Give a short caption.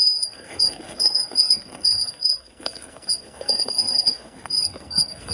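Mountain bike disc brakes with metal brake pads squealing.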